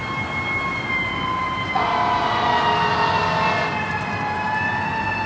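Sirens wailing over a low city traffic rumble, starting after a moment of silence. Their pitch slides slowly downward, and a second siren joins about one and a half seconds in.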